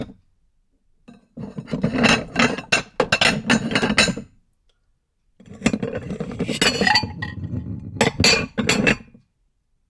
Sound effects > Objects / House appliances
Handling china and plastic plates in the kitchen cupboard. Recorded on Zoom H6 stereo mike and Kork contact mike attached to wooden shelf.